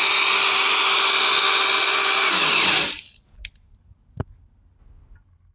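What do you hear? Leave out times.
Electric drill spinning the oil pump of a 383 stroker small-block Chevy through the distributor hole, priming the oil system as the gauge holds pressure.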